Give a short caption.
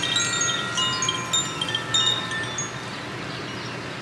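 Koshi wind chimes, bamboo tubes with tuned metal rods inside, tinkling as the wind swings their clappers.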